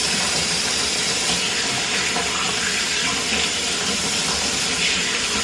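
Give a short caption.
Kitchen faucet running into a deep copper sink while hands are rinsed under the stream.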